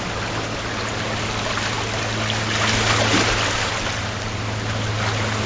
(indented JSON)
{
  "title": "Bluffers Park, Scarborough, ON, Canada - Waves of Lake Ontario 1",
  "date": "2019-08-15 15:07:00",
  "description": "Waves breaking against rocks placed to prevent shoreline erosion.",
  "latitude": "43.71",
  "longitude": "-79.23",
  "timezone": "GMT+1"
}